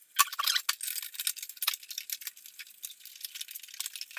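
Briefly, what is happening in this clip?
Hands stuffing foam into a plastic heater box.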